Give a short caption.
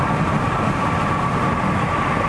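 Car driving at highway speed, heard from inside the cabin: a steady rush of road and tyre noise with a thin steady whine.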